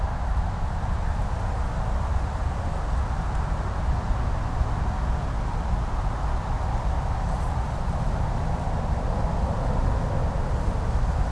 Moorlinse, Berlin Buch - near the pond, ambience
04:19 Moorlinse, Berlin Buch